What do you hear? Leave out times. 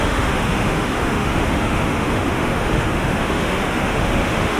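Ocean waves breaking and washing up the beach in a steady surf.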